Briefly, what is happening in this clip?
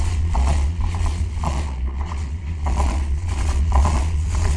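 Paint roller rubbing over a wall in quick, repeated strokes, over a steady low hum.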